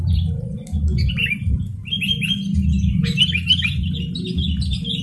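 Sooty-headed bulbuls (kutilang) calling in quick runs of short, falling chirps. They start about half a second in and grow thicker in the second half. Underneath runs a low, pulsing rumble.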